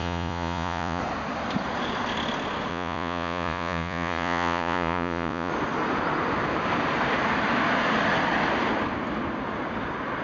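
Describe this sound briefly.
Cars passing one after another on a road, each a rising and falling swell of tyre noise, about five in all.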